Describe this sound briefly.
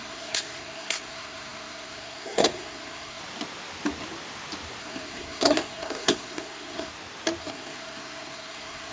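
Two long breaths blown through a metal fire-blowing pipe into a campfire.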